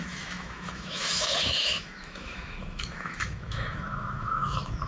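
Close-up mouth noises while eating very spicy noodles: a breathy blow into a paper tissue about a second in, a few small clicks, then sips from a glass near the end.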